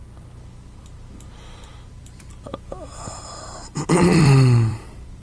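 A man sighing once, a breathy voiced sigh falling in pitch and lasting about a second, near the end. Before it come a few faint mouse clicks.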